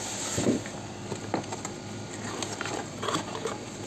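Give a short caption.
Cardboard box being handled and opened by hand: scattered taps, scrapes and rustles of the cardboard flaps.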